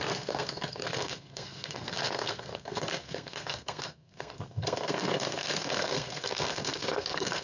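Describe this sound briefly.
Stiff plastic packaging crinkling and rustling as a parcel wrapped in a pet-food bag is handled, cut into with scissors and pulled open. It comes in several spells with short pauses between them.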